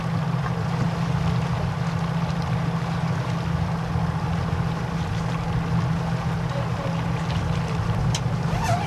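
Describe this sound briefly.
A sailing yacht's inboard diesel engine runs steadily at low speed while the boat manoeuvres toward a mooring, a constant low drone.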